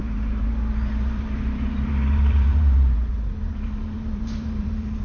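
An engine running steadily with a constant low hum, and a deeper rumble that swells for about a second and a half around the middle.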